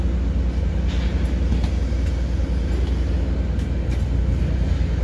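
Steady low drone of an engine running at a constant pace, with no rise or fall.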